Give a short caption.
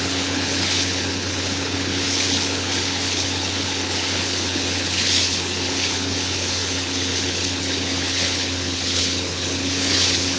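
Motorboat engine running steadily under rushing, hissing water and spray from the hull moving at speed.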